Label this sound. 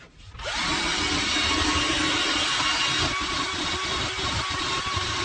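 cordless drill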